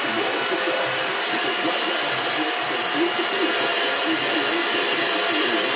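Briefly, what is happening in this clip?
Corded electric drill running steadily under load as it bores through a metal plate.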